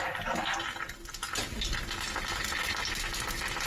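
Funnel-cake batter dropping from a funnel into canola oil heated to 350°F in an electric skillet. The oil starts a steady sizzle full of fine crackles about one and a half seconds in.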